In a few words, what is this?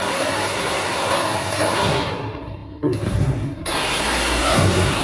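stair climber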